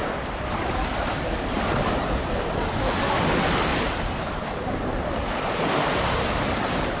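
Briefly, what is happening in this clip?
Small waves washing onto a sandy shore.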